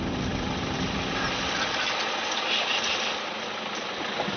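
Pickup truck engine running as the truck drives slowly past on a dirt track, with a steady hiss of tyres and air; the low engine rumble fades about halfway through.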